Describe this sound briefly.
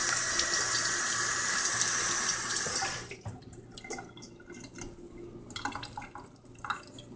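Kitchen tap running water into a sink steadily.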